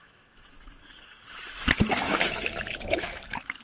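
A person flopping backward into sea water: a sudden loud splash just before two seconds in, then water rushing for about a second and a half.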